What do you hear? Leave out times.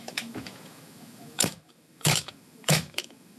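Three sharp cracks from a shotgun-style BB gun being fired at an iPod shuffle.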